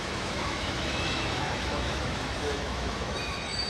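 Velodrome ambience: a steady low rumble and hiss with distant, indistinct voices.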